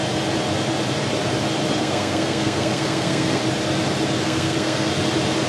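Steady hum and hiss of the International Space Station's ventilation fans and onboard equipment, with a few faint steady tones running through it.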